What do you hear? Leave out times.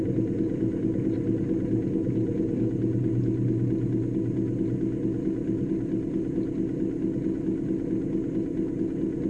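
Front-loading washing machine drum spinning, heard from inside the drum: a steady motor hum with a fast pulsing rattle.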